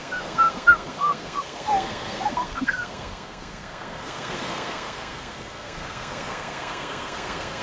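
Sea surf washing on the beach with wind buffeting the microphone. In the first three seconds a string of short whistled notes steps down in pitch, then back up.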